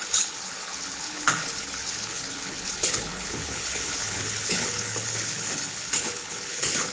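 Green paste of coriander leaves, ginger, garlic and green chilli sizzling in hot oil in a metal kadai while a flat spatula stirs it, with sharp knocks and scrapes of the spatula on the pan every second or so.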